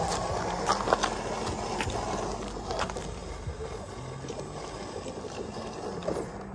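ZP1007 RC crawler's electric motor and drivetrain humming as it crawls over loose river stones, its pitch stepping up and down with the throttle, with a few sharp clicks of stones knocking together.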